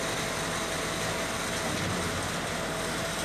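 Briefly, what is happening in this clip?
Truck-mounted concrete pump on a MAN ready-mix truck running steadily during a concrete pour: a constant mechanical drone with hiss.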